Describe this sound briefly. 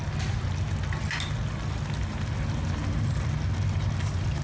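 Thick sauce simmering in a frying pan on a portable gas stove, stirred with a wooden spoon, which gives scattered light clicks and scrapes against the pan over a steady low rumble.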